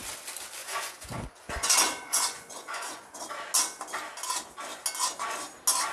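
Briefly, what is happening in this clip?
Metal spatula scraping and stirring poppy seeds that are being lightly dry-roasted in a metal kadai.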